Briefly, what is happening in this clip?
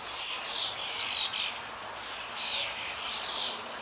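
Birdsong: several small birds chirping and singing in quick, overlapping short high calls over a steady background hiss.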